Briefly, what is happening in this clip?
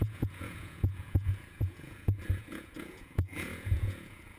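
Dirt bike engine revving up and down as it is ridden along a dirt trail.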